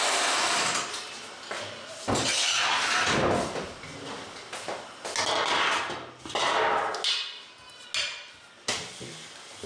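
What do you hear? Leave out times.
Kitchen handling noise.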